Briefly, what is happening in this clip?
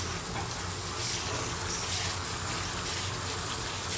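Parchment paper rustling and rubbing as cream-filled sponge sheets are rolled up with a wooden rolling pin.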